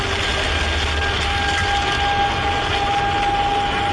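Steady roar of tornado winds buffeting a car, heard from inside the car as it drives, with a heavy low rumble. A steady high tone is held over it from about half a second in.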